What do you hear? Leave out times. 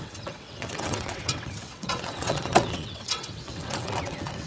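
Irregular clicking and rattling of an Allis-Chalmers corn planter row unit's drive chain and seed meter, worked by hand to meter seed out for a drop count. The row unit is dropping too few seeds, about 10,000 an acre.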